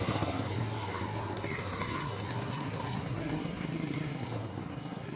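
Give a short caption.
Motorcycle engines running at low speed as motorbikes ride through floodwater, with water swishing and splashing around the wheels.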